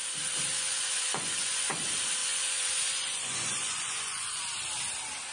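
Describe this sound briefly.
A few light taps.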